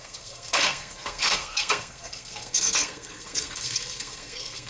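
A few sharp metal clanks of the pressure cooker pot and spatula against the kadai, then a short wet rush about three seconds in as boiled chickpeas are tipped out of the pressure cooker into the thick masala.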